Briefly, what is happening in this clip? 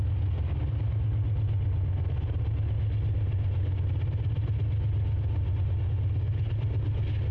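Two GE diesel-electric freight locomotives pulling a train: a loud, steady, deep engine rumble with an even pulse.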